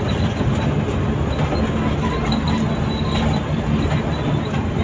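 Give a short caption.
Steady engine drone and road rumble inside a moving intercity bus.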